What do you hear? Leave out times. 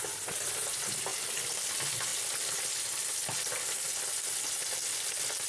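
Small tugun fish sizzling as they fry in oil in a frying pan, a steady hiss, with a few clicks of a fork against the pan as they are turned.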